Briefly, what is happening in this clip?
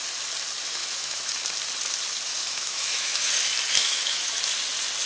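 Boneless chicken thigh fillets searing in hot olive oil in a stainless steel pot.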